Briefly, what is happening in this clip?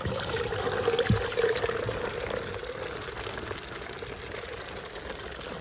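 Liquid pouring and splashing into the plastic tank of a tractor-mounted field sprayer as it is filled for herbicide spraying.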